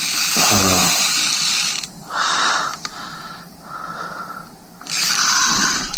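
A man breathing heavily close to the microphone: two long, faint breaths about three seconds apart, with a brief low hum about half a second in.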